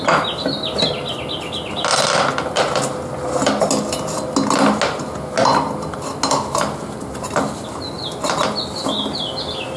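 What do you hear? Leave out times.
Scattered metallic clinks and knocks as a Yamaha FZ-09 rear wheel, its axle spacers and brake caliper bracket are worked into the swingarm.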